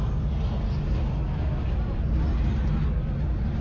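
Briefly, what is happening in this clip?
Dirt late model race car V8 engines running with a steady low rumble, along with indistinct voices.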